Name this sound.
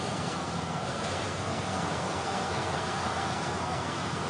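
traffic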